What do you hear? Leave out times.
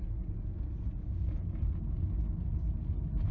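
Steady low rumble of a car driving, heard from inside the cabin: engine and tyre road noise at a constant speed.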